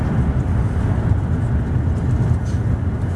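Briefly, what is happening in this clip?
Steady running noise of a Eurostar high-speed train at speed, heard inside the passenger carriage: a deep, even rumble with a few faint clicks.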